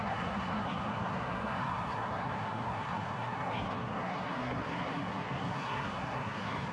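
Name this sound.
traffic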